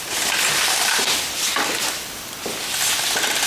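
Rustling and scuffing of a sheet of fiberglass mat being handled and smoothed down by hand, in a series of brief rustles.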